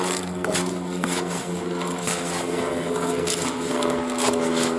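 A baiting spoon stirring a bucket of particle bait and pellets, the grains scraping and rattling in repeated strokes, over a steady engine drone.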